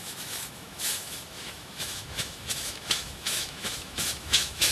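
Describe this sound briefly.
Bristle paintbrush scrubbing oil paint onto a large stretched canvas.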